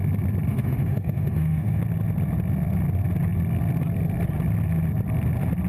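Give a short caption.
Quad roller skate wheels rolling over a smooth rink floor.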